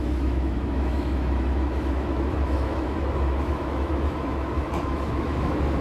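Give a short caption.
Cologne Stadtbahn light-rail car running, heard from inside the carriage: a steady deep rumble of wheels and running gear with a thin steady whine above it.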